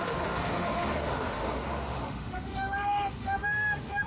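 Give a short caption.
Electric blender motor running steadily while blending grapes into juice.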